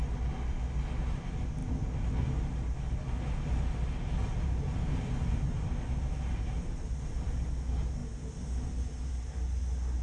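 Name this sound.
cable car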